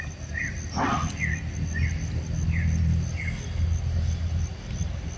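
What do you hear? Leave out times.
Forest ambience: a bird calling in a long series of short chirps over a steady high insect trill.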